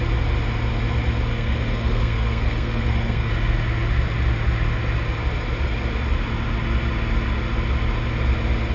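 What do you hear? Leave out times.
Steady drone of a jump plane's engines and propellers with rushing air inside the cabin.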